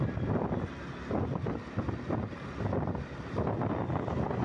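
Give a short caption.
Wind rushing and buffeting over the microphone of a moving motorcycle, mixed with the bike's running engine and road noise.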